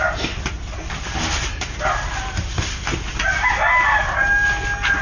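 A rooster crows once in the background, one held call of about a second and a half in the second half. Throughout there is the crinkly rustle of silver plastic sauna-suit trousers being pulled on.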